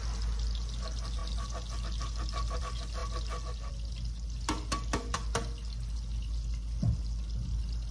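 A block of Parmesan being grated by hand: rasping strokes at about four a second for a few seconds, then a quick run of five sharp clicks and taps, with one more click near the end, over a steady hiss.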